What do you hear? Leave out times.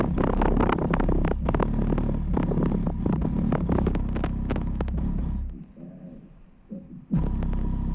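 Logitech Z333 subwoofer playing a bass test at high volume.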